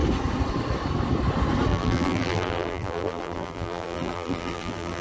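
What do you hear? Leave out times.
Street traffic.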